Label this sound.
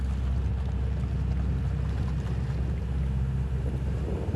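surf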